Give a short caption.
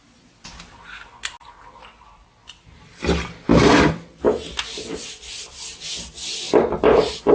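A rag rubbed back and forth over a wet steel meat cleaver blade.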